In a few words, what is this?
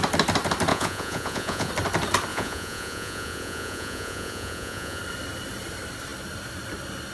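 handling noise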